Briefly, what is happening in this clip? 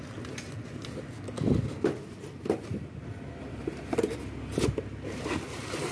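Plastic bag and cardboard parts box crinkling and rustling as a new balancer shaft assembly is unpacked by hand, with scattered short knocks of parts being handled.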